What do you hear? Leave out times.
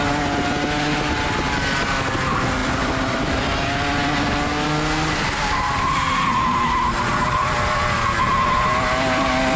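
Rotax racing kart engine revving up and down lap after lap.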